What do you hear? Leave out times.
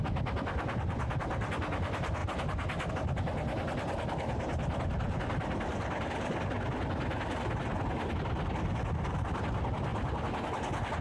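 Loud, steady rush of wind buffeting the microphone from a moving narrow-gauge steam train, with a dense crackle over the train's low running rumble.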